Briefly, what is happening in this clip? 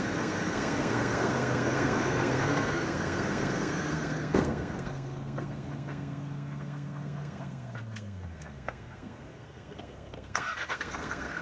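Land Rover Defender TD5's five-cylinder turbodiesel engine working off-road, its revs rising and falling under load.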